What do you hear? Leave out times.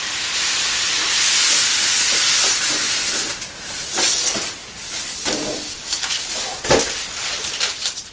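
A cardboard model box and its styrofoam packing insert being handled on a wooden table.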